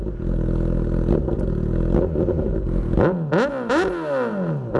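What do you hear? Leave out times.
Suzuki GSX650F's inline-four engine through a full Delkevic decat four-into-one exhaust with no baffle, idling loud and steady.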